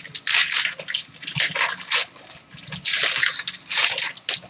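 Wrapper of a Bowman Jumbo baseball card pack being torn open and crinkled, a run of short, irregular crackling bursts that stop shortly before the end.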